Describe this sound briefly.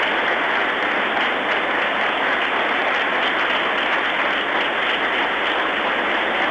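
Sustained applause from a large audience in a hall, steady throughout.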